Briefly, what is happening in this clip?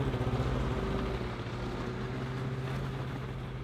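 Polaris Voyageur 600 snowmobile engine running steadily.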